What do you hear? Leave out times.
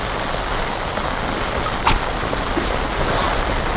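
Steady rain falling on the lake, an even hiss of drops.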